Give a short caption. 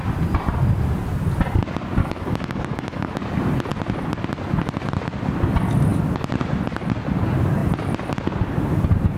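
Aerial fireworks.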